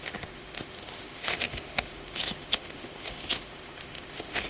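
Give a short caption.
A plastic bag of foam beads rustling as the beads are poured out.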